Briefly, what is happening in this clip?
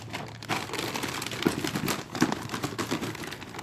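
White packaging wrap crinkling and rustling as it is handled and pulled back from a boxed toy, with many small irregular crackles.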